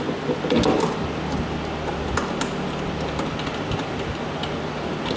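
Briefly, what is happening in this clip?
Handling noise from a steering wheel with metal spokes being moved about at its desk mount.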